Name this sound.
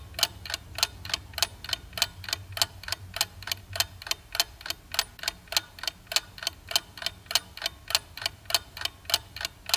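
ticking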